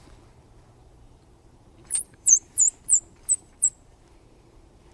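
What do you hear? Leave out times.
Squirrel-style chatter.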